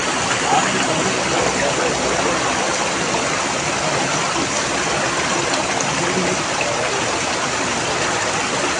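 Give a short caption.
Steady rushing of a creek, an even hiss of flowing water.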